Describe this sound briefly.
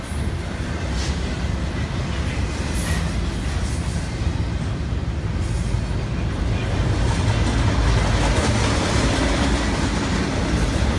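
Double-stack intermodal freight cars rolling past at speed: a steady heavy rumble of wheels on rail with some clickety-clack.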